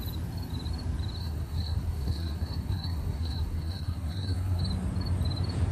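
A cricket chirping steadily, about two short high chirps a second, over a low steady hum.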